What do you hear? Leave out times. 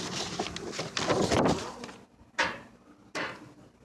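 Sheets of drawing paper rustling and the phone being handled.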